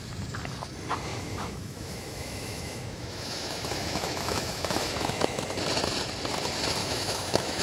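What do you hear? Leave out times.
Seven-inch consumer firework fountain burning, faint.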